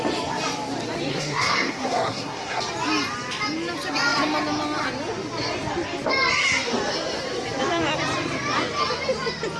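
Many young children's voices chattering and calling out at once, a busy crowd of small kids with adults talking among them. A sudden louder burst about six seconds in.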